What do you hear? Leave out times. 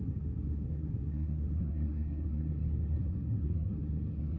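Boeing 737-800's CFM56-7B turbofan engines heard from inside the cabin over the wing during the climb after takeoff: a steady low drone with many steady whining tones layered above it.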